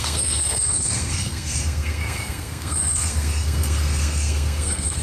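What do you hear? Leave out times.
Songbirds singing in the trees: repeated high chirps and trills.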